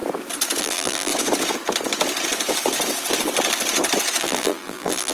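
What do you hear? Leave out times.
Roughing gouge cutting dry wood on a spring pole lathe: a rapid, continuous chattering scrape of the tool biting the spinning blank.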